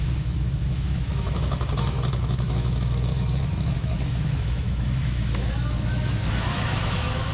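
A vintage car's engine running with a steady, deep rumble.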